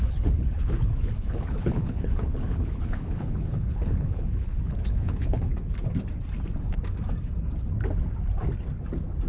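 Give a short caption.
Strong wind buffeting the microphone on an open boat at sea, a heavy steady rumble, with scattered small clicks and knocks throughout.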